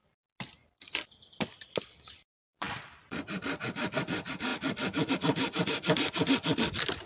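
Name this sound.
hand saw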